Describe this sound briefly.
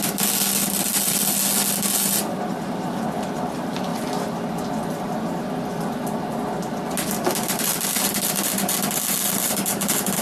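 Wire-feed arc welding on a steel exhaust pipe.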